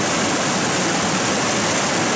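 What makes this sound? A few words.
stream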